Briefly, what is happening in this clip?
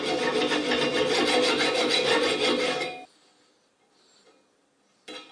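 Fine-toothed frame saw cutting through a brass tube rivet in a rusty steel cleaver handle.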